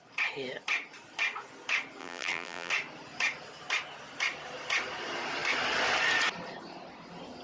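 Canon iP2770 inkjet printer printing a page: a regular click about twice a second as the print carriage passes and the paper steps forward, then a rising whir that cuts off suddenly as the sheet is fed out. It is a test print after the damaged encoder strip was replaced.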